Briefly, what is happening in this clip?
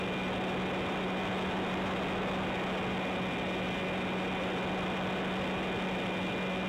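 Motor and propeller of a radio-controlled model aircraft running steadily in flight, very loud and close as picked up by the camera carried on the aircraft, with a constant hum and a thin high whine over rushing air noise.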